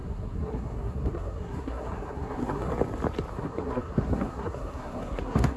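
Wind buffeting the microphone, a steady low rumble with a few sharp knocks, the loudest near the end.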